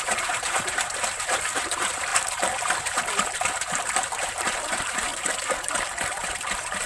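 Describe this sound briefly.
Coconut sap pouring in a steady stream from a plastic jerrycan into a large wok already full of sap, splashing into the liquid.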